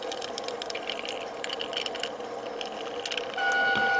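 Fast-forwarded sound of screws being driven into a remote controller's plastic case with a screwdriver: a quick jumble of small clicks and rattles. A short steady tone comes near the end.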